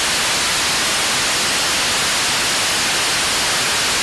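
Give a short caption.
Korean launch vehicle 7-tonne-class liquid-propellant rocket engine firing steadily on a test stand: a loud, unchanging rush of exhaust noise, heavier in the treble than the bass.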